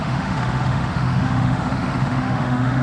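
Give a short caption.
Westland Sea King helicopter hovering low, its rotor and twin Rolls-Royce Gnome turboshaft engines running steadily.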